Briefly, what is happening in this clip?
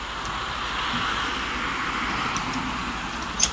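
Road traffic passing.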